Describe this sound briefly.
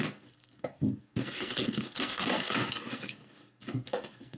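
Cardboard shipping box being opened by hand: irregular knocks, scrapes and tearing of tape and cardboard.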